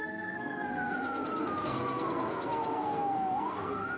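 Fire engine siren sounding a slow wail: the pitch slides down over about three seconds, then climbs again near the end.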